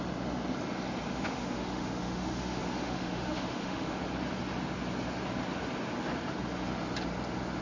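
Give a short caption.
JCB 3DX Super backhoe loader's diesel engine running steadily while it digs, with a few faint sharp clicks along the way.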